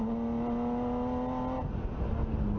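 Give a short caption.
BMW E36 328 rally car's straight-six engine, heard from inside the stripped cockpit, revving hard through the gears at racing pace. Its pitch climbs and drops sharply at each upshift, and falls away several times as the driver lifts and brakes for corners before pulling up again.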